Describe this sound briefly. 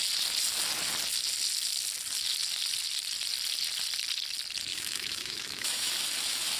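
Wood fire crackling steadily under roasting green peppers.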